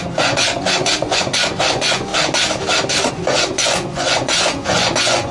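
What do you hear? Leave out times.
Bench hand plane run on its side along a shooting board, trimming a pine board.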